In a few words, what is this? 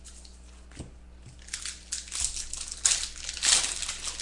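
foil wrapper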